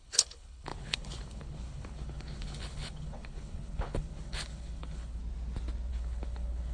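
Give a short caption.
Sharp metallic clicks and clinks, one or two at a time, of hard items being handled.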